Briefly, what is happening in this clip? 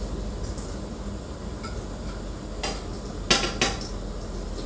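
Cookware clattering: a pot lid and a spoon clinking against pans while food is stirred.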